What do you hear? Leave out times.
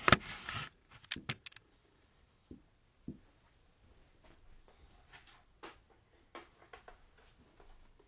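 Handling noise.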